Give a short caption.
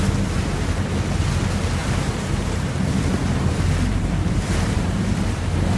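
Wind buffeting the microphone over the steady low drone of a boat's engine, with water rushing past as the boat moves.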